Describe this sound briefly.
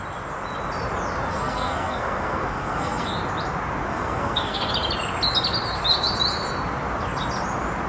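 Small birds singing and chirping, many short calls throughout, over a steady rushing background noise.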